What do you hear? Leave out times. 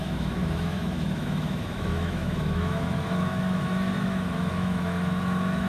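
Motorboat engine running steadily.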